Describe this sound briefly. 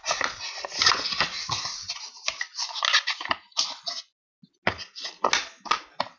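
Paper envelope being folded and pressed by hand: rustling and crinkling in irregular bursts with sharp crackles and short pauses.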